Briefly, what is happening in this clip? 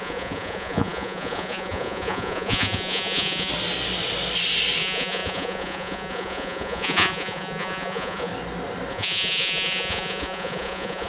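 Restroom toilet of a Long Island Rail Road M7 railcar flushing: several hissing spurts of rinse water into the stainless steel bowl, with a few sharp clicks, over the steady running noise of the train.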